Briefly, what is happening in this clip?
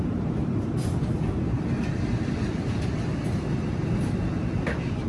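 Steady low rumble of an Airbus A380-800's cabin in flight: engine and airflow noise heard inside the aircraft.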